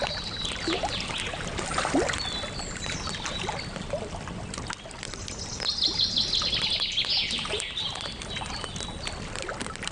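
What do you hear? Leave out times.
Campfire crackling over a steady flowing river.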